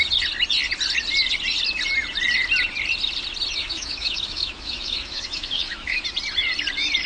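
Several songbirds singing and chirping at once, a dense chorus of quick, high, overlapping notes and trills.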